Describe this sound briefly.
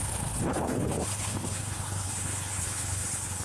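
Motorcycle engine running steadily while the bike is ridden along the road, with road and wind noise.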